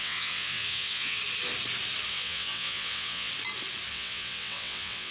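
Marinated chicken pieces sizzling in hot oil with onion–tomato masala in a metal kadai, stirred with a spatula: a steady frying hiss with a few light scrapes, easing off slightly toward the end.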